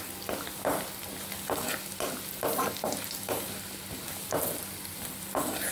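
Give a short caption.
Wooden spatula stirring cashews and raisins frying in ghee in a kadai.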